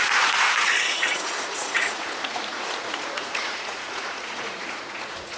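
Applause from a crowd of schoolchildren, loudest at the start and gradually dying away.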